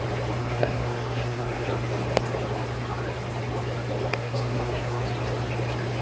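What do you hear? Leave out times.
Aquarium water trickling and bubbling, with faint scattered ticks over a steady low hum.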